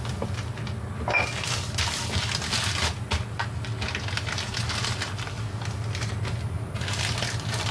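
Small plastic zip bags filled with inoculated soybeans being handled, pressed and set down on a wire rack: light crinkling and soft taps, with one sharp click about a second in, over a low steady hum.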